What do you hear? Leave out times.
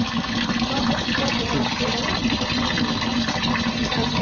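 A jet of water from a hose pouring steadily into the shallow water of a concrete tank, splashing without a break.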